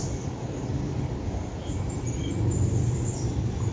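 Outdoor ambience: a steady low hum with faint, short high-pitched bird chirps now and then.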